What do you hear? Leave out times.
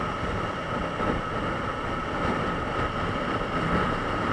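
Honda CBR954RR inline-four sport bike cruising steadily at about 100 km/h, its engine note under a constant rush of wind over the camera's microphone.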